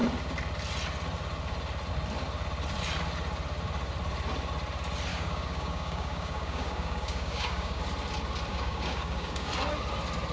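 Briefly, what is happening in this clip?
An engine running steadily at a constant speed.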